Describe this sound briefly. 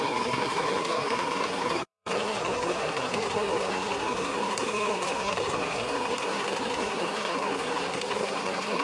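Transit buses running at a stop, their engines humming steadily.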